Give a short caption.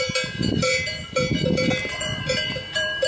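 Metal bells worn by grazing livestock, clanking in an irregular rhythm, each strike ringing briefly.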